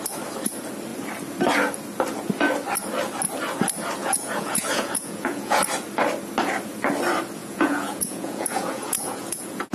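A wooden spatula stirring thick mango purée in a nonstick pan, making irregular soft squelches and light clicks against the pan.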